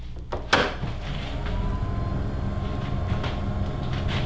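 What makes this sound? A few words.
wood lathe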